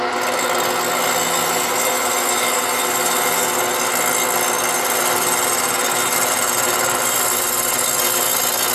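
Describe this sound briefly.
Vertical milling machine running with its cutter machining the TIG-welded cast-aluminium muffler flange of a Stihl MS 661 cylinder flat: a steady machine hum under a hissing cutting noise.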